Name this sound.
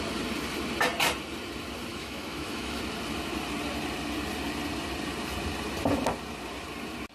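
dishes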